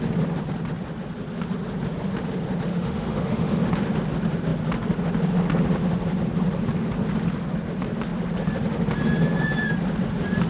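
Indy car engine running steadily at low revs, a low drone that builds slightly and then holds. A brief high-pitched whine comes in near the end.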